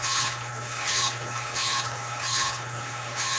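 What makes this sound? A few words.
hair clippers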